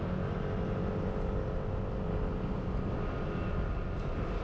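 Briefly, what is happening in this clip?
Yamaha NMAX scooter's single-cylinder engine running under way, under a steady heavy rush of wind and road noise on the camera microphone.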